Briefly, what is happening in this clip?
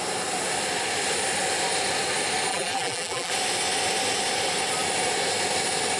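Jet engine noise: a steady rush that slowly grows louder.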